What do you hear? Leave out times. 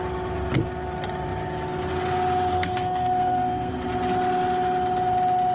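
Benchtop band saw running steadily and cutting a white-faced board, a constant motor hum under the hiss of the blade.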